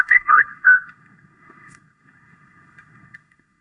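Smartphone message alert: a quick run of about five short, whistle-like chirps, several rising in pitch, lasting about a second.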